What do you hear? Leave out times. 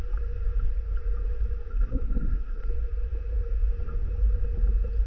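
Muffled underwater sound picked up by a GoPro held under water while snorkeling: a steady low rumble of water moving around the camera.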